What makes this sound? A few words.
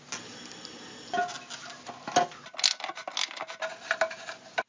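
hand tools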